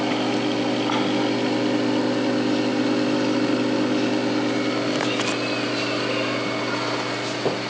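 Steady hum of a small aquarium filter pump with a hiss of moving water from its outlet. Two faint clicks in the second half.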